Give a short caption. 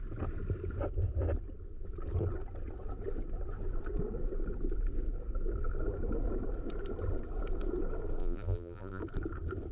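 Underwater sound picked up by a snorkeller's camera.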